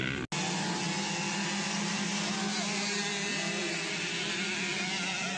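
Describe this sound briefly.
Several motocross motorcycle engines running and revving, their pitch repeatedly rising and falling.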